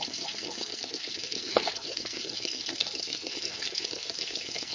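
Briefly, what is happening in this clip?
Water gushing steadily out of an RV water heater tank through its open drain-plug port as the tank drains.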